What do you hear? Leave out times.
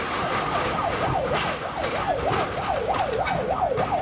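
A fast yelping siren.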